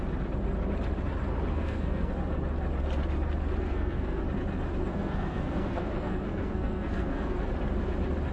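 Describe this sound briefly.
Fishing boat's engine running steadily.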